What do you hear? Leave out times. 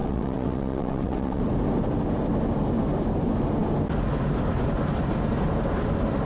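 Steady road and engine noise of a vehicle driving at speed on a highway.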